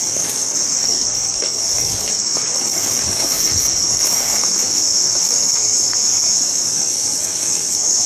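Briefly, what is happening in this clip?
A steady, high-pitched chorus of insects, crickets or cicadas, drones on without a break, with slight swells in loudness.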